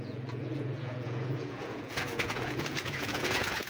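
Domestic pigeons cooing in a loft. About two seconds in, a dense scratchy rustling joins the cooing.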